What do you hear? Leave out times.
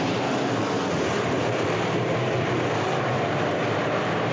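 A pack of IMCA sport modified dirt-track race cars running at speed, their V8 engines loud and continuous, pitch rising and falling as the cars accelerate and pass.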